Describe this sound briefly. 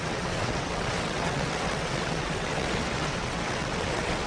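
Water rushing and splashing along the hull of a Yaroslavets-type motor boat under way, its bow wave and wake churning, with wind buffeting the microphone and a low steady engine hum underneath.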